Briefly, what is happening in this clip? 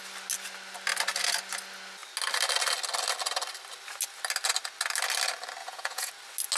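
Screwdriver working the screws on a stereo amplifier's metal back panel and chassis, with irregular small clicks, rattles and scrapes of metal parts being handled, and a couple of sharper clicks.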